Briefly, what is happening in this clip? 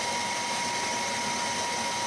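Monarch 10EE lathe running, turning a cast iron chuck mounting plate: a steady high whine over a constant machine noise.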